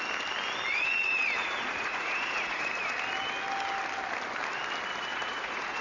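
Large theatre audience applauding steadily, with high whistles rising and falling over the clapping; the loudest whistle comes about a second in.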